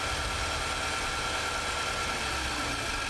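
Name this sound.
car engine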